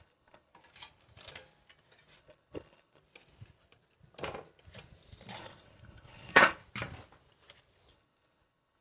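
LCD monitor's sheet-metal shield and circuit-board chassis being handled, lifted off the panel and set down on a hard table: irregular clicks, scrapes and metal clatter. The loudest knocks come at the very start and about two-thirds of the way through.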